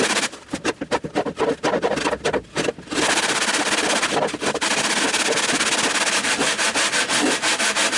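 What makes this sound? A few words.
sanding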